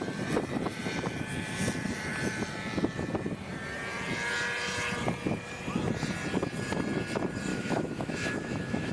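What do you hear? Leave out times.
Glow-engine RC helicopter flying, its engine and rotor whine rising and falling in pitch as it manoeuvres, with strong wind buffeting the microphone.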